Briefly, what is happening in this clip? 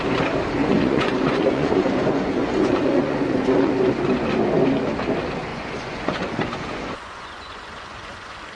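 First-generation British Rail diesel multiple unit heard from an open carriage window as it runs slowly over jointed track and pointwork: the steady drone of its underfloor diesel engines, with wheels clicking now and then over rail joints.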